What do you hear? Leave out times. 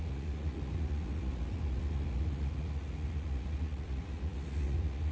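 Inside a moving coach bus: the steady low rumble of the engine and tyres on the road.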